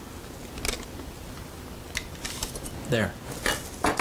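A few faint, light clicks and taps of a steel rule being handled against wood and paper, with a sharper click at the very end.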